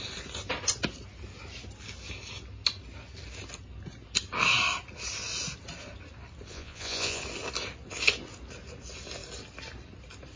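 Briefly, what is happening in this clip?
A person chewing and biting into chunks of fresh pineapple, with wet mouth clicks and a few louder bursts of chewing noise, over a steady low hum.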